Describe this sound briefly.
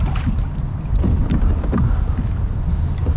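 Handling noise aboard a fishing kayak while a hooked fish is fought and landed: scattered knocks and clicks against the hull and tackle, over a low wind rumble.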